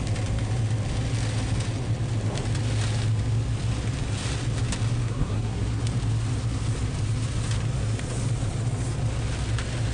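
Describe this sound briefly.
Heard from inside a moving car in heavy rain: a steady low engine and road drone under the hiss of tyres on a wet, partly flooded road and rain on the car.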